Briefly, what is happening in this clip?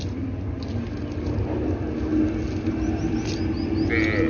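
Scattered small clicks and rustles of a cast net and fish being handled, with a few high bird chirps.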